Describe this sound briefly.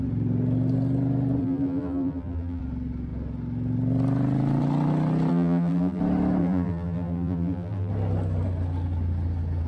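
Ducati XDiavel S's twin-cylinder engine running under way.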